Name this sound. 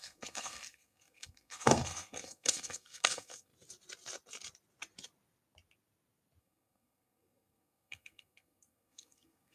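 handling noise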